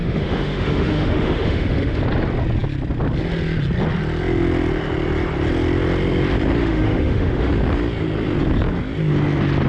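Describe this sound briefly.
Motorcycle engine heard from a camera mounted on the bike, revving up and down as the rider accelerates, shifts and backs off around the dirt track, with a few knocks from the bike over rough ground.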